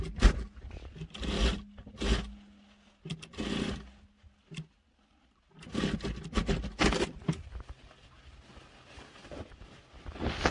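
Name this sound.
sewing machine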